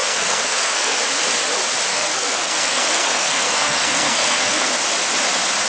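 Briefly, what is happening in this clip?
Waterfall and stream water rushing over rocks in a steady, unbroken hiss.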